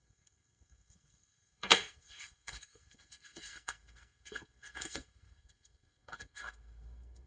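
One sharp clack about two seconds in as a small metal sticker tool is set down on the countertop, followed by soft paper rustling and light ticks as a sticker sheet is handled.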